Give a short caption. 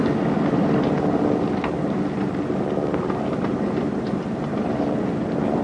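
Propeller light aircraft engine running on the ground.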